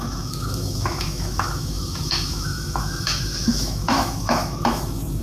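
Chopped onion being scraped from a glass bowl into a non-stick frying pan with a knife, then stirred with a spatula: irregular light scrapes and taps against the pan and bowl.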